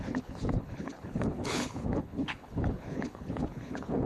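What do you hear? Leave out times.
Two people running side by side, their footfalls thudding in a steady rhythm, with wind buffeting the body-worn recorder's microphone.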